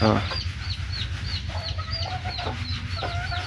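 Young chicks peeping: a steady run of short, high, falling peeps, about three or four a second, with some softer, lower calls in between.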